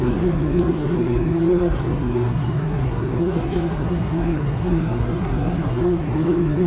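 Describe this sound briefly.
Steady machinery hum of a moored ro-ro ferry running its engines, a constant drone with a low rumble beneath it, with a few faint ticks.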